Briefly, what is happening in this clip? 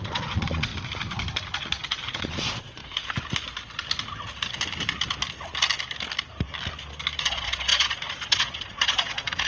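A dog on a leash barking and lunging at a helper during bite-work training, over a dense run of short clicks and rustles.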